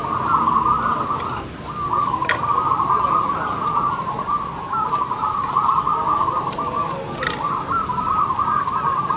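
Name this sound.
zebra dove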